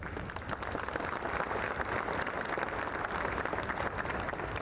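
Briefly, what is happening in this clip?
Audience applauding.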